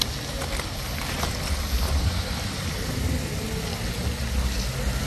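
Low, uneven rumble of wind buffeting the microphone, with a vehicle engine idling underneath.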